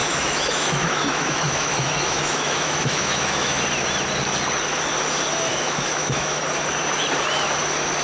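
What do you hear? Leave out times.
Evening outdoor ambience: insects keep up a steady high-pitched trill, with scattered short chirps and a faint low hum underneath. A few soft knocks stand out.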